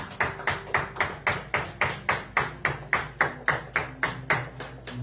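Rhythmic clapping in unison, hands striking together evenly at about four claps a second and growing weaker near the end, when a low steady tone comes in.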